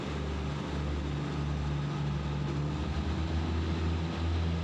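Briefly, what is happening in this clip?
THN/NKF diesel railcar set pulling away under power.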